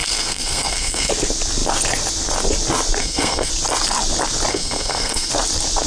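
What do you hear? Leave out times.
Close-miked chewing of a crusty, charred flat baked cake.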